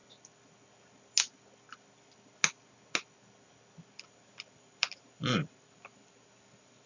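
Eating a Giant Corn cookies & cream ice-cream cone: a scattering of sharp, crisp crunches and clicks as the chocolate-topped wafer cone is bitten and chewed, with a short 'mm' sound from the mouth about halfway through.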